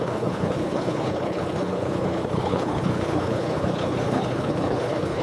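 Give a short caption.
Tractor engine working hard while its front-mounted rotary snow blower churns and throws snow, a steady mechanical drone with a rushing haze.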